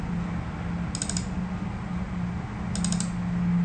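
Computer mouse clicking through folders in a file dialog: three short clusters of clicks, at the start, about a second in and about three seconds in. A faint steady low hum runs underneath.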